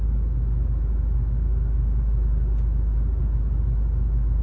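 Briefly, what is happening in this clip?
Inside a moving V/Line VLocity diesel railcar: a steady low drone from the diesel engine and running gear.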